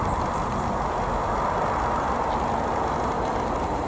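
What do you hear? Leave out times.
Road traffic noise.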